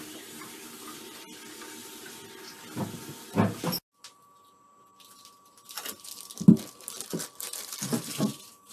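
Food-handling noise from hands topping pizzas in metal baking trays. Faint steady room noise with a few light clicks and thumps cuts off suddenly about four seconds in, followed by several dull knocks over the last few seconds.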